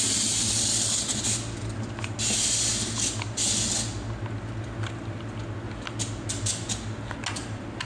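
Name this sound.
RC car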